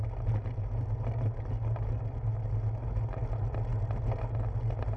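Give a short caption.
Bicycle rolling along a paved road, heard from a handlebar-mounted camera: a steady low wind rumble and tyre noise, with scattered clicks and rattles over bumps.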